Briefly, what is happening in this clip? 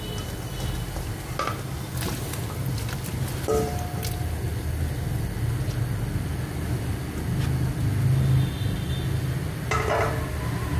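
Salmon head pieces being put into a large aluminium pan of boiling sour-soup broth, a utensil knocking sharply against the pan about half a dozen times, some knocks ringing briefly, over the low steady rumble of the boiling pot.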